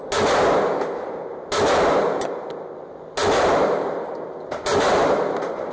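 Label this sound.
pistol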